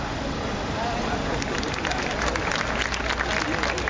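Crowd voices, then applause from a large crowd that starts about one and a half seconds in and thickens, over a steady low rumble.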